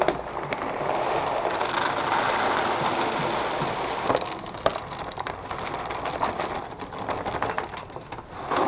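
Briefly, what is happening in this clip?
Drools Focus dry puppy kibble being poured from its bag into a plastic-bag-lined storage bin.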